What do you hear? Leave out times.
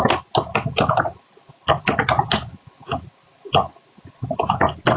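Computer keyboard typing: quick, irregular runs of keystrokes with short pauses between them.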